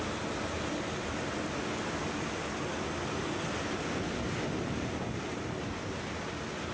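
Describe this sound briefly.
A cooling tower running: the belt-driven fan on a newly replaced motor pulley turning, and water falling through the tower, as one steady, loud rushing noise.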